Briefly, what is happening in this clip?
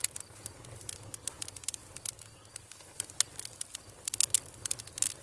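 Wood fire burning in a fireplace: logs crackling with frequent irregular sharp pops over a steady low rumble of the flames.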